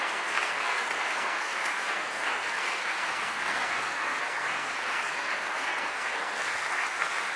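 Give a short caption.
Audience applauding.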